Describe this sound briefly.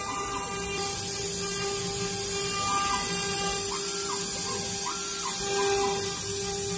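FW-1325 CNC router's spindle whining at a steady pitch as its bit engraves letters into a wooden board.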